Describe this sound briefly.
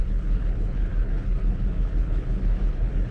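Large car ferry's engines and machinery running with a steady low rumble, heard from the open deck.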